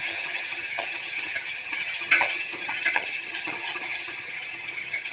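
Onion-coconut masala paste sizzling as it is sautéed in hot oil in a metal pot, stirred with a metal spoon that clinks and scrapes against the pot a few times, the loudest knock about two and a half seconds in.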